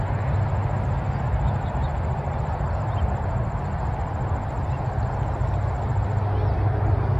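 Steady low open-air rumble with a faint, even, high-pitched insect trill running over it; the trill drops out briefly near the end.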